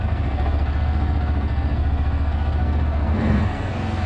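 Arctic Cat Prowler 650 XT side-by-side engine idling steadily with an even low pulsing. Its note shifts briefly about three and a half seconds in.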